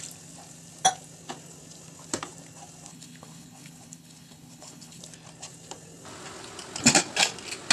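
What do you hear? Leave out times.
A wooden spatula scraping and knocking against a metal kadhai while thick masala is stirred and cooked, with scattered clatters of pots and pans and some sizzling.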